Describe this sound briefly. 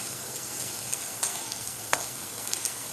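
Chopped onion sizzling steadily in hot oil in a metal kadai, stirred with a metal spatula that now and then clicks and scrapes against the pan. The onion is being sautéed until it turns translucent.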